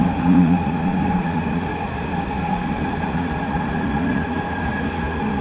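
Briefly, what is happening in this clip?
LKAB IORE electric locomotive hauling an empty ore train passes close by, a steady electric whine over the rolling rumble.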